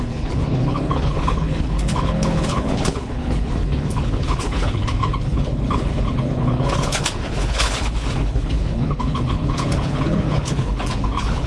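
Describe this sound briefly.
2004 Subaru Impreza WRX STI's turbocharged flat-four engine heard from inside the cabin, revving up and falling back repeatedly as the car is driven hard on a dirt rallycross course, with tyre noise and clatters of stones and dirt striking the underbody.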